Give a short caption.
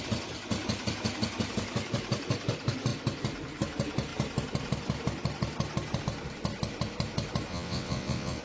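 1953 Matchless G3LS single-cylinder 350 cc four-stroke engine idling steadily.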